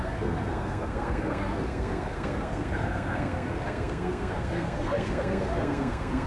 Berlin: Vermessungspunkt Friedelstraße / Maybachufer - Klangvermessung Kreuzkölln ::: 10.09.2011 ::: 01:59